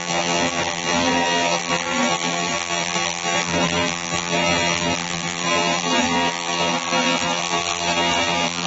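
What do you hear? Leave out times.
Power ice auger's small engine running steadily under load, drilling a hole through lake ice.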